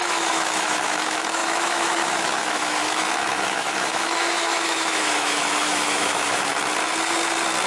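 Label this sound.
electric chainsaw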